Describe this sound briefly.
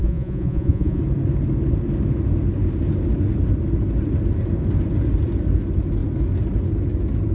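Airliner cabin noise as the plane rolls down the runway after touchdown: a steady low rumble of wheels and engines.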